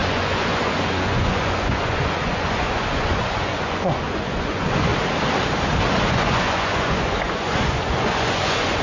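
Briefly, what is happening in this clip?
Ocean swell surging and breaking against a rock ledge in a steady wash of surf, with wind buffeting the microphone.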